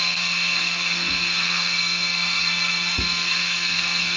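Boring machine spindle running steadily with a high whine, its cutter boring a fastener hole out to size in an aluminium BMW cylinder head.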